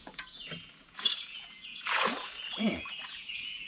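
Birds chirping in the background. A short splash of water comes about a second in, then a man gives two short exclamations falling in pitch, a little after two and three seconds in, as a fish is hooked.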